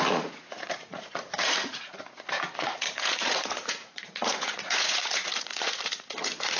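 Crinkling and crumpling of blind-box packaging: a holographic foil bag, with a cardboard blind box, is handled and worked open in irregular rustling bursts.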